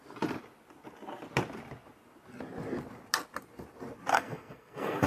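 Hollow plastic spreading tank knocking and scraping against the DJI Agras T50 drone's frame as it is worked into its mount, several sharp clunks with rustling and sliding in between.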